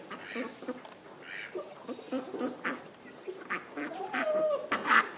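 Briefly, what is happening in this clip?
Farmyard ducks and chickens calling.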